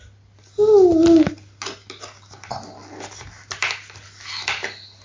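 Cardboard chocolate advent calendar being handled: small clicks and rustles of the opened door flap and the chocolate tray under the fingers. About half a second in comes the loudest sound, a short high voice-like cry whose pitch falls.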